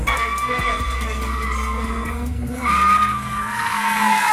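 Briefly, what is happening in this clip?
A car drifting, its tyres squealing in long sustained squeals over the running engine.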